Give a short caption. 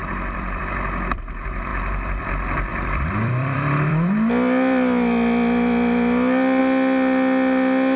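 2008 Yamaha R6 inline-four race engine heard from on board.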